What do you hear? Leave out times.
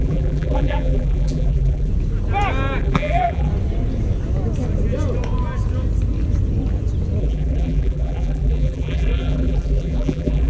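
Voices calling out now and then across a baseball field, over a steady low rumble.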